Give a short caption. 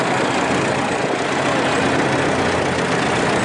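An engine idling steadily with a low, slowly pulsing throb.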